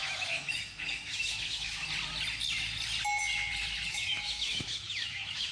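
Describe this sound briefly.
Many small birds chirping at once, a dense chorus of short, high, quick calls.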